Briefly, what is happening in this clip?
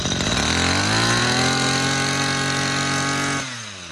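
Small two-stroke Maruyama brush-cutter engine pull-started from cold with primer and choke.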